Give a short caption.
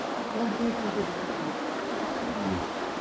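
Water of a mountain stream running steadily.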